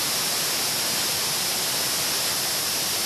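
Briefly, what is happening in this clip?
General Electric J79 turbojet running at high power, a loud steady jet roar.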